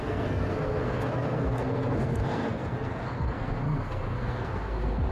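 Road traffic: a motor vehicle driving past, a steady engine rumble with road noise.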